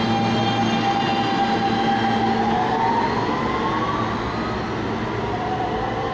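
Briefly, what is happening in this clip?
New York City subway train pulling out of the station.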